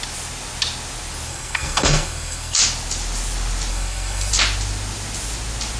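Turntable stylus riding the lead-in groove of a vinyl LP before the first track: a low steady hum under faint surface crackle, with a few sharp pops, the loudest about two and two and a half seconds in and another about four and a half seconds in.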